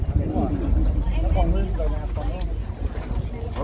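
Several men talking together in conversation, with a steady low rumble of wind on the microphone underneath.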